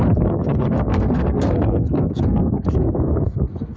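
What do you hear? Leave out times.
Wind buffeting the microphone, a loud, uneven low rumble that swells and drops, with scattered small clicks and knocks from handling the wiring and the wire fan grille.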